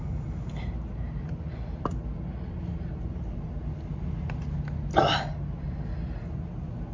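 A sun-dried clay ball being crushed and broken by hand on a tile floor: a light knock about two seconds in, then a louder short burst of cracking about five seconds in as the ball gives way.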